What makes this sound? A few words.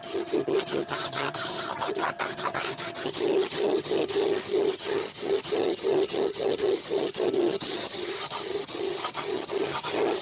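spray gun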